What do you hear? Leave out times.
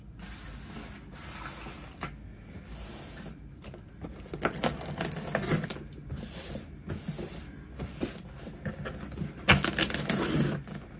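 Packing tape being cut and torn from a cardboard shipping box, in irregular bursts of ripping, scraping and rustling, with many sharp clicks and taps of cardboard and hands on the box.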